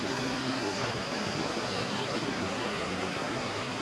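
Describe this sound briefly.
Steady rushing of river water, an even hiss with no breaks.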